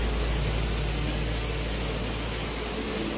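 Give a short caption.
Electric angle grinder with a cutting disc grinding through iron window bars, a steady, loud hiss of disc on metal.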